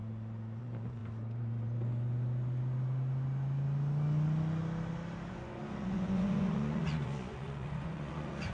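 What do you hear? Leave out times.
Turbocharged car engine heard from inside the cabin while driving.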